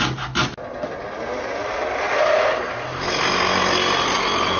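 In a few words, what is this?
hacksaw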